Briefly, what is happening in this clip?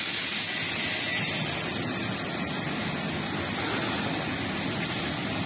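Steady mechanical rush of a glass cutting line and its machinery running.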